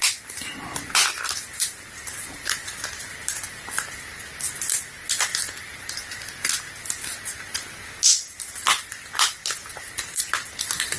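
A clear hard plastic phone case clicking and snapping as it is pressed onto the top half of a Samsung Galaxy Z Flip 6 dummy phone: a string of sharp, irregular clicks, with brief pauses between them.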